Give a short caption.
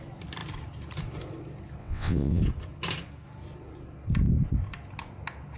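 Hard plastic toy parts clicking and clattering as a children's activity toy is handled and its plastic shell fitted back together, many sharp clicks at an uneven pace.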